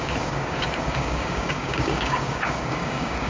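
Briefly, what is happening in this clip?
Album photobook pages and printed paper inserts being handled and turned, giving a few soft paper rustles and short taps.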